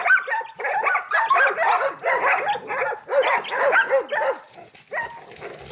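Hog-hunting dogs barking rapidly and excitedly at a bayed wild pig. The barking stops about four and a half seconds in, leaving quieter scuffling in the brush.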